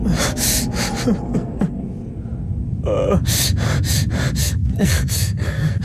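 A man gasping and panting in short, rapid breaths, about three or four a second, with a few brief falling whimpers. The breathing stops for about a second one and a half seconds in, then starts again. A low steady hum runs underneath.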